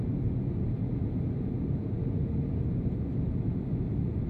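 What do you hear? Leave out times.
Steady cabin noise inside a passenger airliner in flight: engine and airflow noise, an even low rumble that doesn't change.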